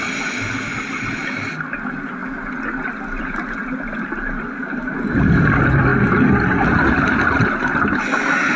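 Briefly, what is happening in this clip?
Scuba diver breathing through a regulator underwater. A hissing inhale alternates with a low rush of exhaled bubbles.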